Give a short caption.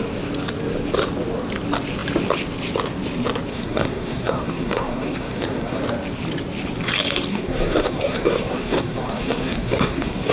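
Chewing and crunching of shredded green papaya salad (Thai som tam), with small clicks of a fork against the plate and a few louder crunchy bites.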